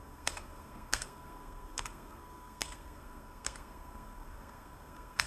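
Computer keyboard keystrokes, single keys pressed one at a time about a second apart, with a quick pair near the end, as numbers are typed into a spreadsheet.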